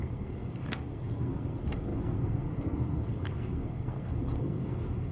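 A few light, sharp metal clicks as a small screwdriver and fingers handle the open base of a Kodak Retina IIIC camera body, over a steady low hum.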